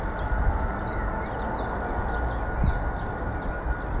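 A bird repeating a short high note that slides downward, about three times a second, over the low rumble of a distant approaching train.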